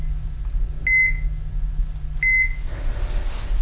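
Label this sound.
heart monitor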